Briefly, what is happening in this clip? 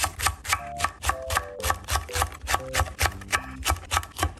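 Chef's knife slicing green onion and chili peppers on an end-grain wooden cutting board.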